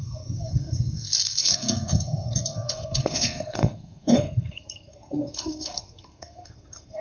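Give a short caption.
Cast net being handled and gathered up.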